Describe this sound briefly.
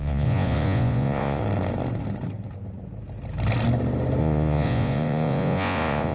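GMC 454 big-block V8 running through Cherry Bomb glasspack true-dual exhaust, revved again and again, each rev climbing and falling back to idle.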